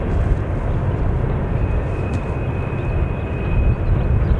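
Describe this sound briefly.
Steady low rumble of a long freight train moving along a curving mountain line, heard from a distance.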